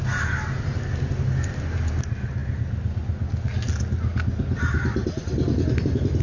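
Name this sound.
engine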